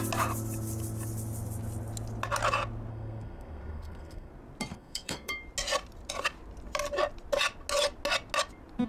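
Serving utensils clinking and scraping against a pan and a ceramic bowl as spaghetti is lifted and set into the bowl, with a quick run of sharp clicks in the second half. A steady low hum runs through the first few seconds, then stops.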